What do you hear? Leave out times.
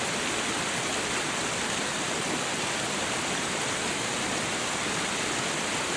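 Waterfall rushing steadily: an even, unbroken hiss of falling water with no change in level.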